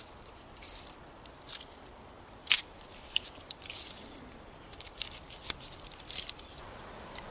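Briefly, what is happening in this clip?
Paracord being wrapped around a rough-barked tree trunk and pulled into a clove hitch: faint, scattered crackles and scrapes of cord and fingers against the bark.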